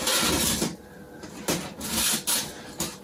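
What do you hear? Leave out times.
Rubbing and scraping of a large cardboard shipping box being handled, in short bursts.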